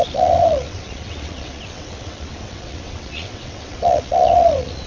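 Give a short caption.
Spotted dove cooing in repeated phrases of short falling coo notes.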